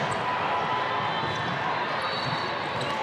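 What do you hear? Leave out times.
Busy indoor volleyball court in a large echoing hall: a steady babble of players' and spectators' voices, with sneakers squeaking on the court surface and the sharp smacks of a volleyball being hit during a rally.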